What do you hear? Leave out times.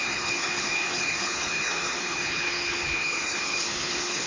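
Hecht 745 electric tiller running under load: its electric motor and worm-gear drive give a steady high whine while the tines churn through the soil.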